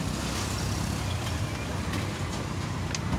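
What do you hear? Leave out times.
Steady low rumble of street traffic.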